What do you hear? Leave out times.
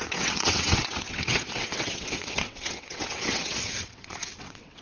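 Plastic packaging wrap crinkling and rustling as a dash cam is pulled out of its bag.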